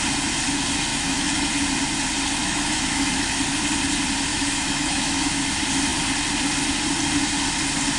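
Steady machine drone with a strong low hum and a faint thin tone above it, unchanging in level.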